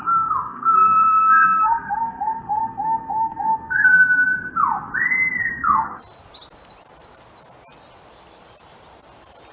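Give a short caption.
Common kingfisher calling.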